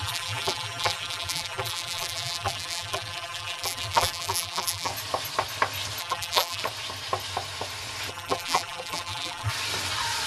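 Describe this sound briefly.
Pumpkin pieces sizzling with spices in a non-stick kadhai on a low flame while a wooden spatula stirs them.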